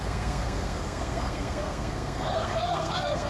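Farm tractor diesel engine idling steadily, with a crowd talking over it.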